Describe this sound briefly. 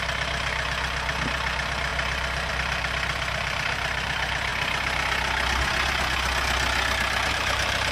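The diesel engine of an IFA Multicar M25 tipper runs steadily while its hydraulic tipper raises the loaded gravel bed.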